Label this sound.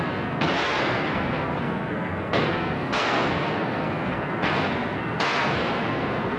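naval gun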